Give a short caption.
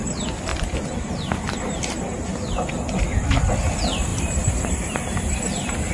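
Outdoor ambience: a low rumble.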